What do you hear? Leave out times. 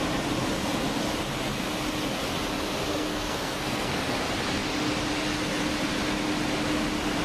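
Truck-mounted street sweepers working past at close range: a steady rushing hiss of brushes and suction under a low engine hum that shifts slightly in pitch.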